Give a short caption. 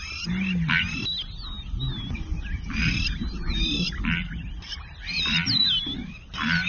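Outdoor wildlife recording of a Southern African animal call.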